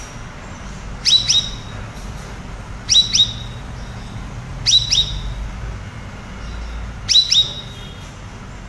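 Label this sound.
songbird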